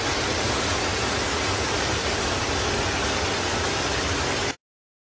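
Loud, steady static hiss like white noise, even and unbroken, cutting off abruptly near the end.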